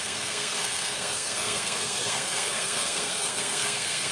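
Spiced onion-and-potato masala sizzling steadily in oil in a steel kadhai while a spatula stirs it.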